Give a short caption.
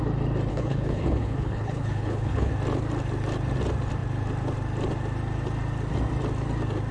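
A small engine running steadily at an even pace, with some wind noise.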